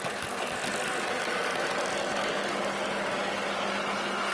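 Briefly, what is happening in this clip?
OO gauge model Class 143 Pacer running on track: its motor whirring and its wheels clicking over the rail joints.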